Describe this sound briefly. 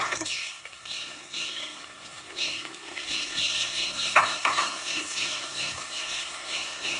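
Unnakkaya (stuffed ripe-plantain dumplings) deep-frying in hot oil, a steady crackling sizzle full of tiny pops.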